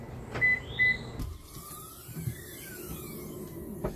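A button click, then two short high beeps from a Toyota Prius answering its key fob, followed by a few soft low knocks.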